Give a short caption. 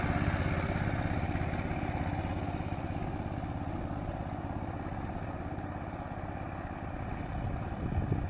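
Two-wheel power tiller's diesel engine running steadily under load as its rotary blades churn a flooded rice paddy.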